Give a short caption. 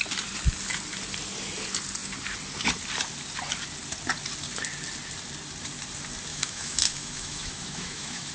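Meat sizzling faintly on an iron grill grate over wood embers, with scattered pops and crackles.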